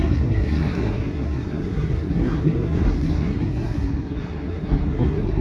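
Freight cars, a transformer-loaded flatcar and tank cars, rolling over a steel girder railway bridge: a steady low rumble.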